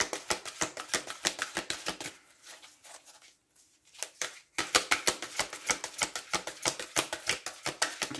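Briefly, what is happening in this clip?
A deck of oracle cards shuffled by hand.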